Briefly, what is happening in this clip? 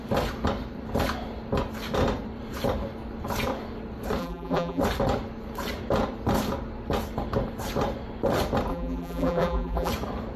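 Biscuit dough being mixed and squeezed by hand in a stainless steel bowl.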